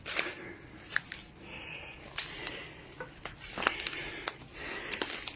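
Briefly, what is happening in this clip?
Footsteps through dry brush, twigs and rubble: scattered crunches, snaps and crackles with soft rustling, fairly faint.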